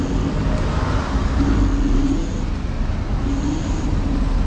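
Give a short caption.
Dualtron Thunder electric scooter ridden along paving: a steady low rumble of wind and tyres, with a hum from the hub motors that wavers in pitch.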